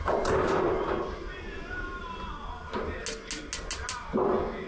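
Piezo igniter on a gas wall heater clicking five times in quick succession, about five clicks a second, as the pilot is tried with air still in the gas line, so it does not catch. Short rustling noises come about half a second in and again just after the clicks.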